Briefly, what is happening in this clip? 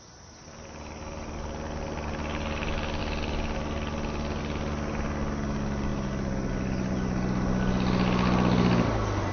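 Single-engine light propeller plane flying by.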